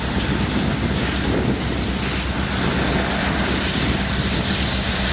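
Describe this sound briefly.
Empty covered hopper cars of a freight train rolling past: a steady rumble of steel wheels on rail.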